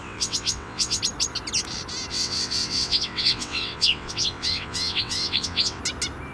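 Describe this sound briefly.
A songbird singing unseen from dense bushes.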